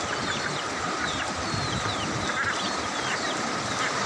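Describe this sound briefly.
Steady rushing of a flooding river.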